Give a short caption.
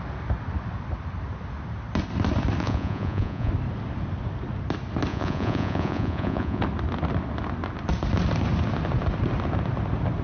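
Aerial firework shells bursting in a sustained barrage.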